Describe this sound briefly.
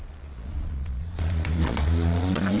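A vehicle engine accelerating.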